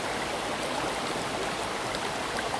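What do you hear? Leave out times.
Moving water running steadily, an even, continuous rush with small splashes and drips over it.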